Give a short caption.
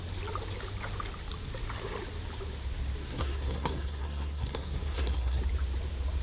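Riverbank ambience.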